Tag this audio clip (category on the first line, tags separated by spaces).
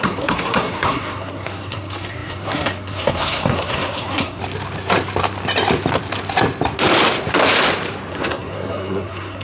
Soundscapes > Urban
bang construction field-recording hammer loud noisy roofing urban